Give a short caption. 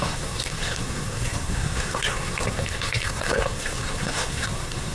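West Highland white terrier chewing and biting hand-fed pieces of steak and vegetables.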